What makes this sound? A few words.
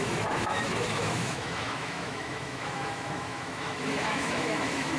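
steam locomotive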